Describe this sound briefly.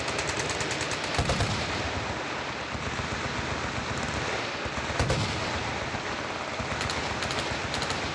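Many machine guns firing together in a dense, unbroken barrage of rapid overlapping shots, with a few louder bangs standing out.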